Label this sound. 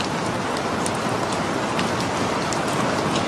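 rain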